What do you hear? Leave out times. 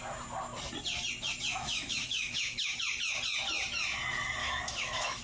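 Chickens clucking.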